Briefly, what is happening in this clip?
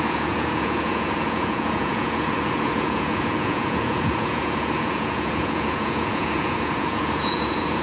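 City transit bus diesel engines running at a bus terminal, a steady drone.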